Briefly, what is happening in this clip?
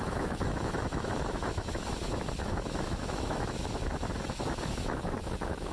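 Strong wind buffeting the microphone: a loud, continuous rushing noise that flickers rapidly in strength.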